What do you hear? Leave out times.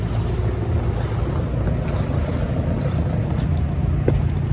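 A small songbird sings a run of about eight high, arching notes, over a low steady rumble.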